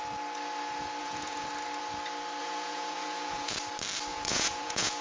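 Wire-feed welder laying short tack welds: four quick bursts of crackling arc noise, starting near the end, each lasting a fraction of a second.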